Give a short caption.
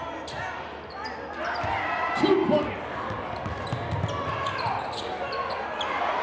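Live basketball game sound in a large gym: a basketball bouncing on the hardwood court under the continuous chatter of the crowd, with loud shouts rising out of it several times.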